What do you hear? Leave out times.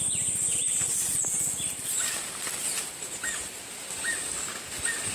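Outdoor ambience with a steady, high-pitched insect drone, pulsing slightly, plus a few faint scattered clicks.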